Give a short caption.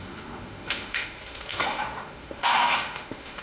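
Footsteps crunching over debris scattered on a hard floor, about a dozen irregular crunches at a slow walking pace.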